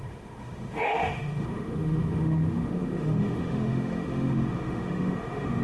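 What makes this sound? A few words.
engine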